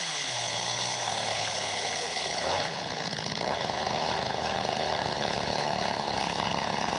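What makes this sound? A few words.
chainsaw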